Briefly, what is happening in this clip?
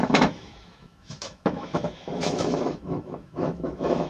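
Irregular knocks, clicks and rustles from handling paint-straining gear on a bench: a paper strainer cone, plastic cups and a wooden stirring stick, with a few longer rustly bursts among the short knocks.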